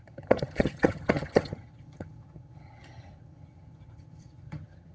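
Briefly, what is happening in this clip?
Packaging crinkling and rustling as it is handled, with scattered clicks.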